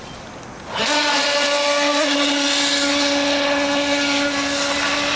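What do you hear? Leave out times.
Pro Boat Shockwave 26 RC speedboat's brushless motor whining at speed on the water.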